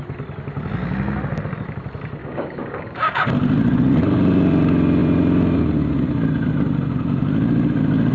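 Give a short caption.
Kawasaki Z1 900's air-cooled inline-four engine running, blipped up and down again and again with the throttle.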